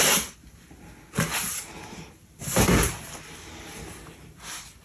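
Packing material in a shipping box rustling as it is handled: a longer rustle at the start and a shorter one about one and a half seconds in. Then one dull thump just before the three-second mark, the loudest sound here, followed by faint handling rustles.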